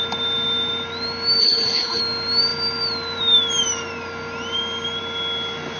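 High-pitched whine from a flyback-transformer high-voltage supply. About half a second in its pitch steps up, holds, then slides down and jumps back to a steady tone as the drive frequency, which sets the output, is turned. A fainter steady hum lies underneath.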